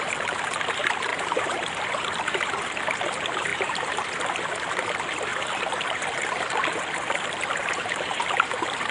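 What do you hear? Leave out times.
River water flowing steadily, a continuous babbling rush thick with small splashes.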